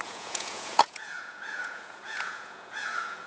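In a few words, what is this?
bird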